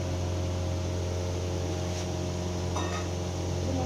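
Steady hum and hiss of running kitchen machinery, with a low drone under an even rush of noise.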